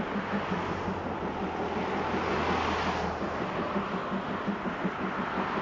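C11 tank steam locomotive working toward the listener, its exhaust beating at a rapid, even rate under a broad rushing hiss of steam that swells twice.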